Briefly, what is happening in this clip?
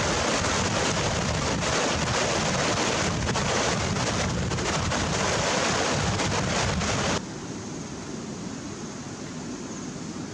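Shallow river rapids rushing over rocks, a loud steady hiss of water.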